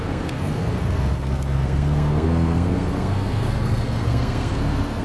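Street traffic with a motor vehicle's engine running close by; its pitch rises as it speeds up, then holds steady, and the sound cuts off suddenly near the end.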